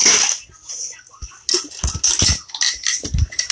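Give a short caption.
Plastic toy packaging crinkling and rustling as it is handled, in a string of short, sharp, uneven crackles.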